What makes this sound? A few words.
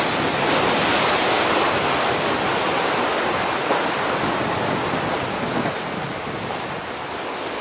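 ocean waves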